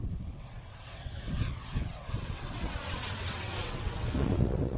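Engine and propeller of an Elite Aerosports Havoc radio-controlled aerobatic model airplane in flight. It grows louder towards the middle as the plane passes high overhead. Low buffeting, like wind on the microphone, comes in near the end.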